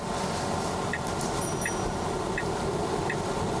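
Steady low road and tyre noise inside the cabin of a Tesla Model 3 under way, with no engine sound, and the turn-signal indicator ticking four times at an even pace of a little over one tick a second.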